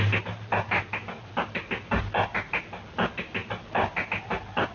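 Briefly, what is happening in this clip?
Tap shoes striking a hard floor in hoofing footwork.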